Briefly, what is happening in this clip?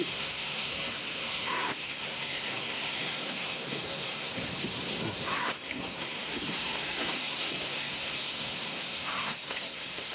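Pneumatic automatic nut thread checking machine running: a steady hiss of compressed air.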